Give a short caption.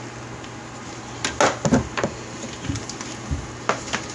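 Irregular clicks, taps and knocks of hard objects being handled and set down on a work surface, a few of them sharp, over a faint steady low hum.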